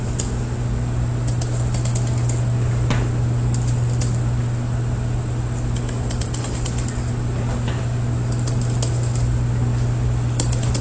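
A pen stylus tapping on a drawing tablet in several quick runs of light clicks, as dashed lines are drawn stroke by stroke, over a steady low hum.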